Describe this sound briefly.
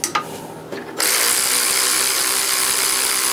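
Ratchet and socket undoing the water pump bolts on a Honda R18 engine block: scattered sharp clicks and metal taps over a steady background hum.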